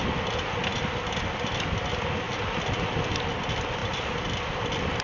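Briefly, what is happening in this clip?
Steady wind and road noise on a bike-mounted camera's microphone while riding in a pack of road racing bicycles.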